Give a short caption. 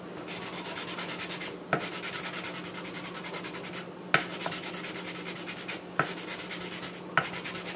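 Wooden block scrubbing a wet emery-powder slurry back and forth along a steel kitchen knife blade, a steady gritty rubbing, abrading away rust and scratches to bring back the whetstone-mark finish.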